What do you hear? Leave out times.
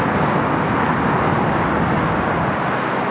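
Steady distant traffic noise outdoors: an even hum with no single vehicle or event standing out.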